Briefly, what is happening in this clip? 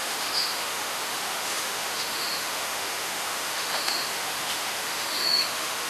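Outdoor ambience.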